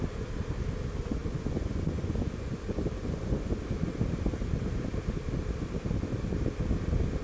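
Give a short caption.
Steady wind buffeting the microphone of a camera mounted on a Honda Gold Wing 1800 touring motorcycle cruising at highway speed, with the bike's engine and tyre noise running underneath.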